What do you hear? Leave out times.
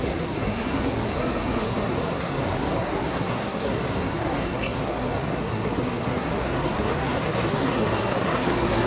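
Ocean surf breaking and washing over the rocks of a stony beach: a steady rushing wash that swells slightly now and then.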